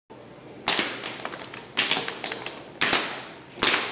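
Children stamping their feet on a tile floor in a steady beat, four loud slaps about a second apart with lighter taps between.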